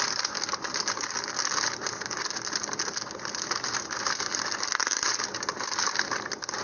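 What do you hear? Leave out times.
Thin clear plastic bag crinkling and rustling with many small crackles as hands pull it open and slide the model rocket parts out.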